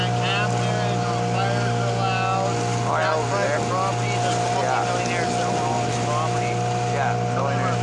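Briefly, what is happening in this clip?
A motorboat's engine running at a steady speed underway, a constant unchanging drone.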